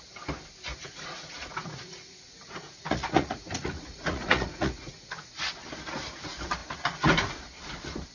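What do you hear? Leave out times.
Household items being rummaged through and sorted into a cardboard box: repeated knocks, clatters and rustles as things are picked up and dropped.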